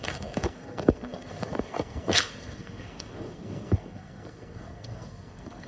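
A pet rabbit's paws giving a few scattered soft taps and scuffs on a hard floor as it moves about, with one brief rustling hiss about two seconds in.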